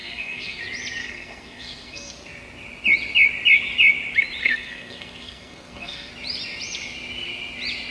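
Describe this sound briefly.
Birds chirping.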